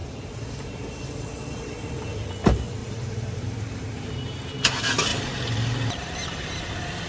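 Driver's door of a 2016 Audi A4 shutting with a single sharp thump about three seconds in, over a low steady rumble; a second, lighter knock follows about two seconds later.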